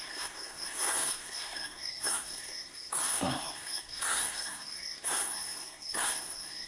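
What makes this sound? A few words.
machete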